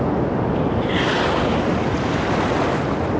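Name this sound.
ocean wind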